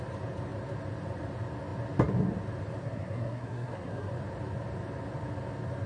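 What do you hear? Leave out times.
A steady machine hum.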